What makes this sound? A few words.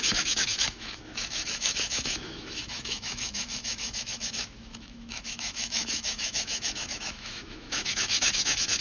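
nail file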